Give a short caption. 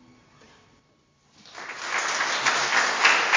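A classical guitar's last chord dies away.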